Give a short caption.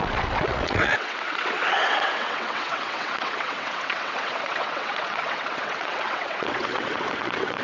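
Steady rush of running creek water, with a few small ticks and splashes.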